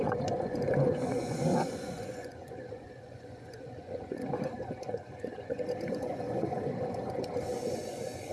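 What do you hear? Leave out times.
Scuba diver breathing through a regulator underwater.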